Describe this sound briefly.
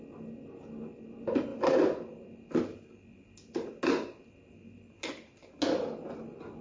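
Plastic parts of a drip coffee maker being handled: the filter basket lifted out and set back in and the hinged lid opened and shut, giving a string of short, sharp plastic knocks and clicks.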